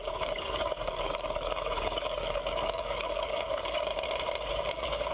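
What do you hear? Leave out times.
Mini bike's small engine running steadily while under way, heard loud and close with a constant drone and no pauses.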